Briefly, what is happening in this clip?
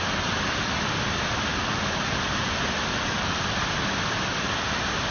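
Steady rush of Shiraito Falls' curtain of cascades and the rocky river below them, an even hiss with no break.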